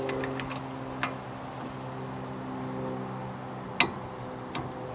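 Light metallic clicks and taps of hand tools and hub parts being handled at a car's front wheel hub, with one sharp click about four seconds in, over a steady low hum.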